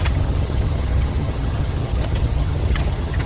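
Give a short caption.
Computer keyboard typing.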